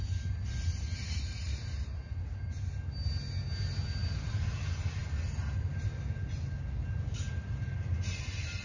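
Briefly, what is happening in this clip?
CN freight train cars rolling past on the rails with a steady low rumble and a high hiss, and a faint thin wheel squeal over it.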